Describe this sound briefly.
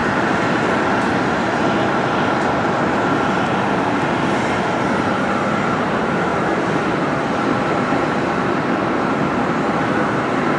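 Aircraft de-icing truck spraying de-icing fluid onto an Airbus A319: a steady rushing hiss of the spray over a constant machine drone with a steady whine.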